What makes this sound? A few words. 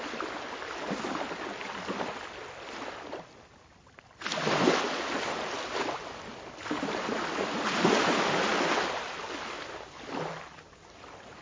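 water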